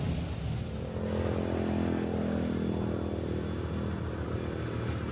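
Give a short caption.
A motor engine running steadily and unbroken.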